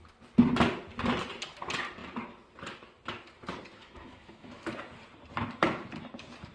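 A plastic bucket knocking and scraping on the floor as a Labrador retriever noses and pushes it around, with irregular knocks and scuffs. The loudest knock comes a little under half a second in.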